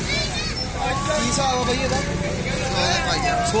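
People talking at close range over a steady low rumble.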